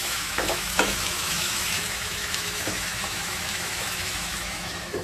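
Chicken pieces in masala sizzling in a nonstick pan, with a wooden spatula stirring and knocking against the pan a few times. The sizzle fades near the end, just after the loudest knock.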